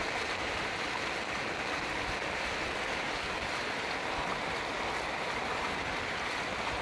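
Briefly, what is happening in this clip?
Heavy monsoon rain pouring onto a flooded street: a steady rushing hiss of rain and water, with scattered low rumbles.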